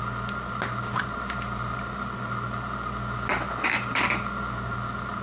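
Clear plastic cap of an Old Spice deodorant stick being worked off and handled: a few light plastic clicks, then a sharp snap nearly three and a half seconds in followed by a short burst of crackly plastic clicking.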